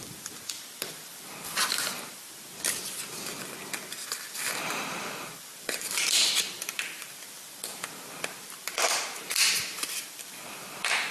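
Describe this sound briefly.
Red hard-plastic Kinder Joy capsule halves and a green plastic toy piece handled and snapped together: soft rubbing and rustling.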